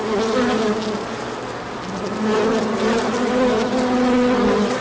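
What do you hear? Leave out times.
Many honey bees buzzing around the hive, a steady, wavering drone that swells and fades as bees pass close.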